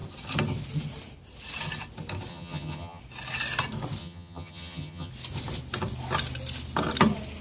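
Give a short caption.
Irregular metal clanks, clicks and scraping as a pipe wrench grips and twists the cut-off driveshaft of an outboard gearcase, knocking against the water pump housing.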